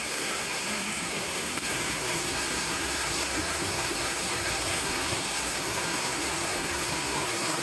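Vitamix Total Nutrition Center blender running at high speed, blending a thick batter of eggs, cheese and pork rinds: a loud, steady whir. Its pitch steps up about one and a half seconds in as the speed is turned up.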